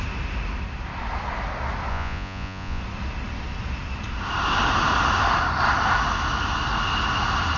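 Cabin running noise of a JR N700S-8000 Shinkansen at speed: a steady low rumble with a rushing hiss. The hiss grows louder about four seconds in.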